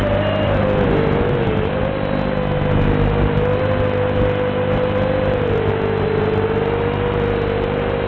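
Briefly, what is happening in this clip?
FPV quadcopter's motors and propellers whining, picked up by the FT48X video transmitter's built-in microphone, so the sound is thin and dull.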